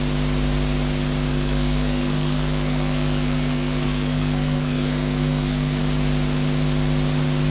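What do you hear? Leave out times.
Steady electrical mains hum, a buzz built on the 50 Hz supply, over a constant background hiss.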